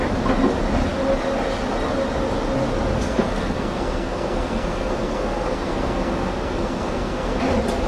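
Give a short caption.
Vintage streetcar running on the track, heard from inside the car: a steady rumble with a low hum from the motors and gears.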